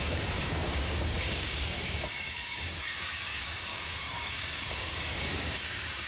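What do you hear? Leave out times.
Freight cars of a mixed freight train rolling past close by: a steady rumble of steel wheels on the rails, with a high wheel squeal and hiss over it.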